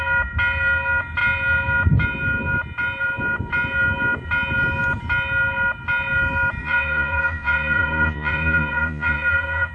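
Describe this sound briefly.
A railway level-crossing warning bell ringing in a steady, even rhythm, warning of an approaching train. Beneath it, a low rumble swells and fades.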